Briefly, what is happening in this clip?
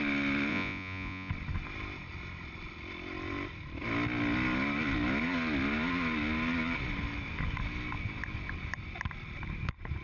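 Yamaha motocross dirt bike engine under hard riding.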